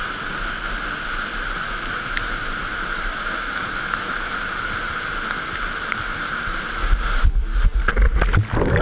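Steady rushing of a mountain-canyon waterfall. About seven seconds in, loud irregular knocks and low buffeting on the microphone as the camera wearer goes over the edge toward the pool.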